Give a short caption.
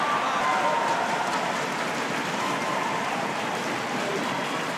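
Table tennis rallies: a celluloid ball clicking sharply off the bats and the table in quick exchanges, over the constant noise of an arena crowd shouting and cheering.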